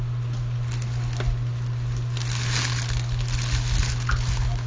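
Clear plastic wrapping crinkling as plastic cat-ear headphones are handled, with scattered light clicks and the crinkling densest about two and a half to three and a half seconds in. A steady low hum runs underneath.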